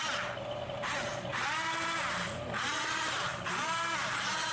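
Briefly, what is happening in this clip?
Small electric drive motors and gearboxes of a tracked RC toy crawler whining, throttled on and off about a dozen times; each burst rises in pitch as the motors spin up and drops away as they stop.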